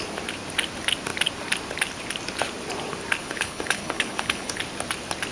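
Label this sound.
cat eating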